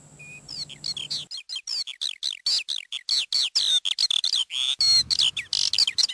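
Birds chirping in a rapid run of short, high, sliding notes, starting about half a second in.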